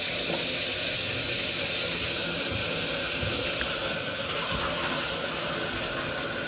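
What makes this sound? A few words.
bath tap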